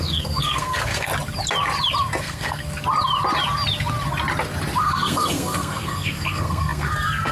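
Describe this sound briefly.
Chickens clucking and calling over and over. Underneath, the sugar water in a metal basin sloshes as it is stirred with a wooden stick, with a few sharp knocks.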